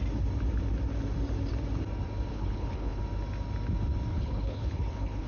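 Fire hose spraying a high-pressure water jet onto a burning lorry: a steady rushing roar with a deep rumble and a thin steady whine. It breaks off abruptly just before the end.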